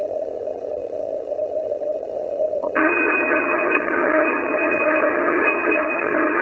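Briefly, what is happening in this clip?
ICOM IC-746 HF transceiver's receiver audio in CW mode on the 17 m band: band hiss with a keyed Morse code signal as a tone near 600 Hz, narrowed by the DSP audio peak filter.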